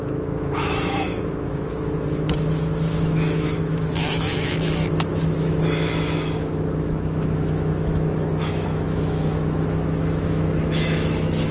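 Boat motor running steadily at an even, low pitch, with short bursts of hiss now and then.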